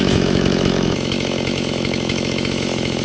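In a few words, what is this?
chainsaw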